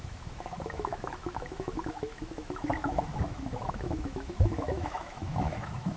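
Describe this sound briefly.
Underwater sound of a scuba diver's exhaled bubbles gurgling and crackling.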